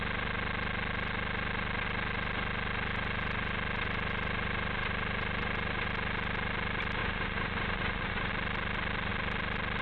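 A steady, unchanging hum with a hiss over it, with no separate events.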